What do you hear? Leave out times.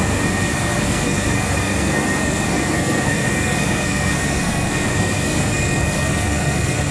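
Medical helicopter's turbine engine and rotor heard from inside the cabin: a loud steady drone with a high turbine whine, as the helicopter lifts off.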